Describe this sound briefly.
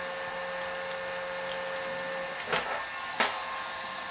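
Electric heat gun running steadily, its fan blowing a constant hiss with a faint whine, heating vinyl wrap film so it can be stretched around curves. A few short clicks from the film being handled.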